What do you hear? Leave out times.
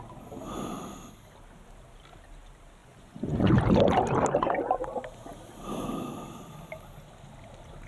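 Scuba diver breathing underwater on an open-circuit regulator.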